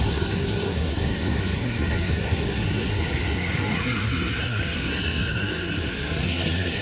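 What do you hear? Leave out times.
Blackburn Buccaneer's Rolls-Royce Spey turbofan spooling up on start: a whine that climbs steadily in pitch over a heavy rumble.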